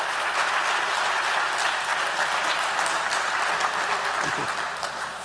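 Audience applauding: dense, steady clapping that eases a little near the end.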